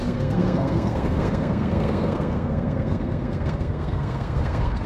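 Steady wind rush on the microphone and knobby-tyre noise on dirt and gravel as an electric KTM dirt bike rides along. There is no combustion engine note: the bike's electric motor adds little sound.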